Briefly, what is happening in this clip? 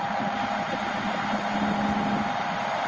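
Truck's diesel engine running and driving the hydraulics of a Fassi knuckleboom crane as the boom is folded in.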